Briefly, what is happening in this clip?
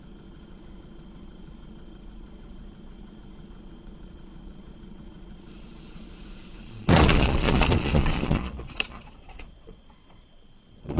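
Low steady hum of the vehicle at a standstill.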